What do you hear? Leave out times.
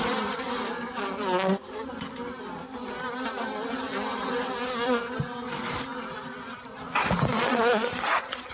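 Honeybees buzzing steadily around an open hive, a constant hum, with a few sharp knocks and bumps scattered through.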